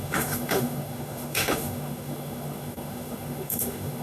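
A few faint, sharp clicks, a pair in the first second, a louder pair a little later and a quick light double tick near the end, over a low steady hum.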